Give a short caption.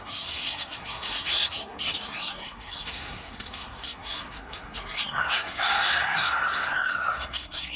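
A flock of small aviary finches chirping, with many short repeated calls overlapping, and wing fluttering among them.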